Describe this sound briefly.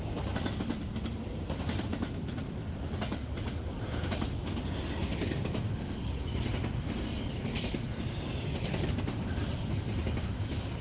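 Diesel freight locomotive horn sounding for a grade crossing: a long blast, a short one.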